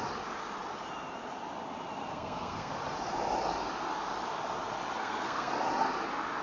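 Distant vehicle noise: a steady rush that swells and fades a few times.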